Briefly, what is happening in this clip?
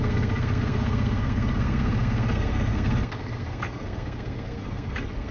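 Engine of a Vikram three-wheeler tempo heard from inside its open cabin while driving: a loud, steady running note with a rapid, even pulse.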